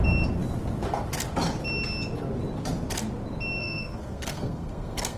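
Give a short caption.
Camera shutters clicking in quick, irregular succession, with short high focus-confirmation beeps before some shots.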